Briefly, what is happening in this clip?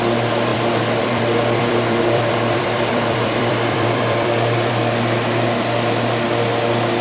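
Steady hum of running machinery: a strong low drone with several steady higher tones above it. A few faint clinks come as metal compressor parts are handled.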